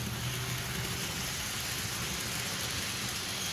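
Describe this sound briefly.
Model diesel locomotives, a Fleischmann V100 and a Roco V90, running laps: a steady whirr of their small electric motors and wheels rolling on the rails.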